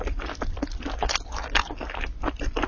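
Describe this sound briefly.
Close-miked mouth sounds of a person chewing and biting a crunchy rice dish: dense, irregular crunches and crackles with moist chewing between them.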